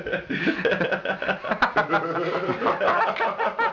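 People laughing and chuckling, mixed with some talk.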